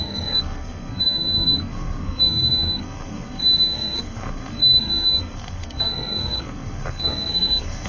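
A car's door-open warning chime: a single high beep repeating steadily, a little less than once a second, over a low steady rumble.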